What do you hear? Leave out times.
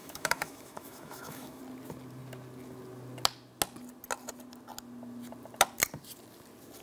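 Irregular small clicks and taps of a metal pick and plastic electrical connectors being worked apart on the back of a car's side-mirror glass, over a faint low hum.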